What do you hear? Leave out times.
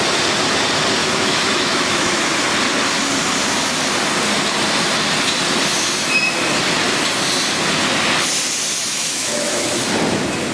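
MP 59 rubber-tyred Paris metro train running into the station along the platform: a steady rolling din of tyres and running gear.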